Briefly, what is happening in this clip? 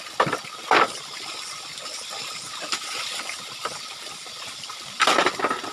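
Hollow bamboo poles knocking and clacking against each other as they are handled and laid across a bamboo frame: irregular sharp knocks, some in quick clusters, with pauses between. A faint steady high-pitched hum runs underneath.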